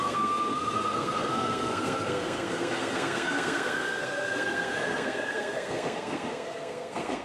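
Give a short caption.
Tokyo Metro 17000 series train pulling away, its full-SiC MOSFET VVVF inverter and traction motors giving a whine that rises steadily in pitch as it accelerates, several tones climbing together.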